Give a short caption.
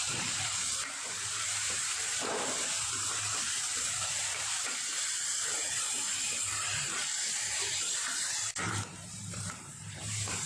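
Chopped onion, ginger-garlic paste, cashews and almonds frying in ghee in a kadhai, sizzling steadily while a slotted spoon stirs and scrapes them around the pan.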